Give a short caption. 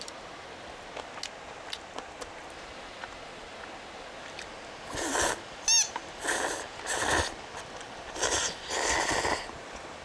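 A person slurping instant ramen noodles.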